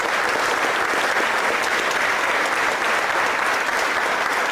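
Audience applauding, a steady dense clapping that holds at full strength.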